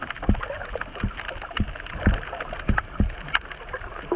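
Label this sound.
underwater water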